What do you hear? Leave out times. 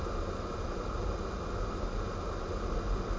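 Steady low rumble and hiss of a car driving on a snow-covered road, heard from inside the cabin.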